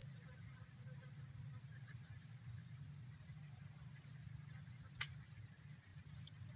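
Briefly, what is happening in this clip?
Steady high-pitched insect chorus, with a few scattered sharp knocks of a bolo knife cutting eel on a wooden chopping block.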